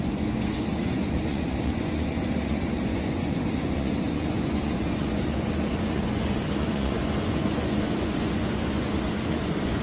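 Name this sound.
combine harvester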